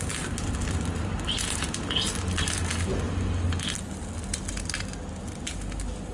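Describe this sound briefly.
Tiny metal spatula scraping and clicking irregularly against a miniature stainless steel pan while chopped onions and ginger garlic paste are stirred, over a low steady hum.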